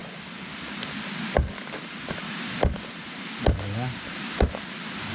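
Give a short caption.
A blade chopping on wood.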